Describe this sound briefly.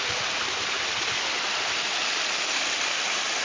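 Steady, even rush of hot spring water spilling over rocks into a pool.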